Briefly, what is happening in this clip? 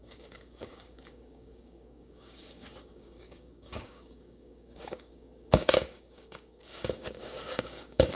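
Clear plastic deli containers of watermelon chunks being handled and packed.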